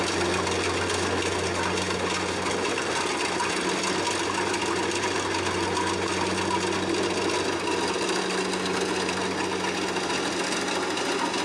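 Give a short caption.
Kubota combine harvester running steadily: a low engine drone with a mechanical clatter above it. The drone dips briefly a few times.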